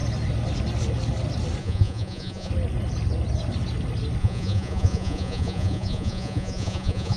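Small birds chirping and twittering busily, many short high calls overlapping, over a steady low rumble.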